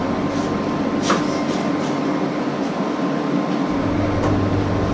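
Steady low mains-like hum in a small kitchen, its deepest part dropping out for a couple of seconds and coming back near the end. Over it are a few light knocks and ticks from a knife on a wooden cutting board, with one sharper click about a second in.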